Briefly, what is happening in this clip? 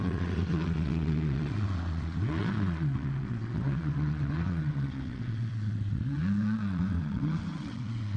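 Engine running, its pitch rising and falling over and over like repeated revving.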